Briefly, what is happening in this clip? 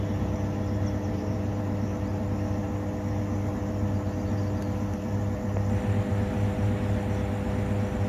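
Steady low electrical hum of high-voltage substation equipment, a drone with evenly spaced overtones typical of a power transformer on a 50 Hz grid. A few brief high-pitched calls sound over it.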